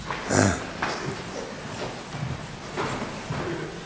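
Footsteps of a person walking up to a lectern, quiet over room noise.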